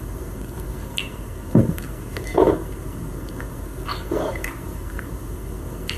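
A person tasting a sip of stout in the mouth: a swallow and a few wet lip-smacks and mouth clicks, spaced out over several seconds.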